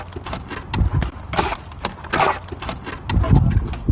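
Plastering trowel working cement mortar from a hand-held pan and onto a wall: irregular scrapes and sharp knocks, with a couple of duller thumps near the end.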